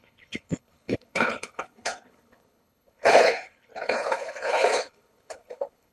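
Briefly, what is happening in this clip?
Steel plates, bowls and frying pans clattering and clinking as they are handled and set down out of a bamboo basket, in several short bursts.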